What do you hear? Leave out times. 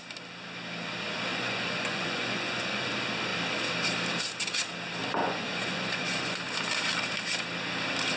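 Paper envelope being unfolded and opened by hand on a workbench.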